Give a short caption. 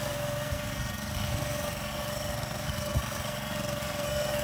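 Small gasoline engine of a walk-behind cultivator running steadily at a constant pitch as it works along a furrow, hilling soil up onto potato rows.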